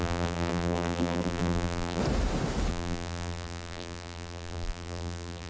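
Thunderstorm: low thunder rumbling over steady rain, dying away over the second half.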